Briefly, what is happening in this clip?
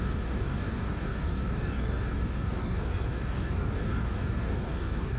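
Helicopter's engine and rotor noise heard from inside the cabin: a loud, steady drone with a faint high whine above it.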